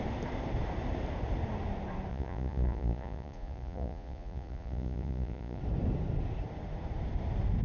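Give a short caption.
Airflow buffeting the camera's microphone during a paraglider flight: a low rushing wind noise that swells and eases in gusts.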